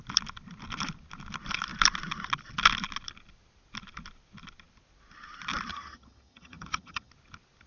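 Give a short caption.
Underwater camera rig on a fishing line being jigged and reeled up.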